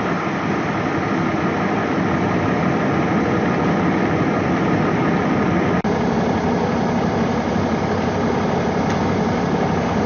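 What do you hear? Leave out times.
Heavy vehicle engine idling steadily, with two brief dropouts in the sound.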